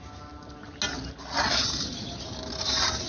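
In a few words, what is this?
ladle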